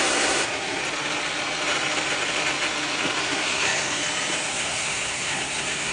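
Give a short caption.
Angle grinder running a sanding drum, with wood boards pressed against the spinning drum.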